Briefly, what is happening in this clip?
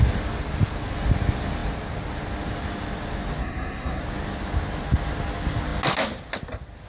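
Soft thuds of footsteps and movement.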